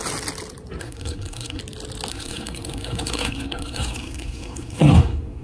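Thin plastic bag crinkling and rustling faintly as it is handled, with one short, louder burst of noise about five seconds in.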